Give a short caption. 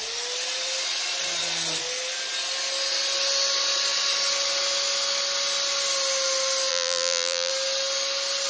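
After a few faint knocks, an angle grinder runs against a wooden axe handle, shaping the wood.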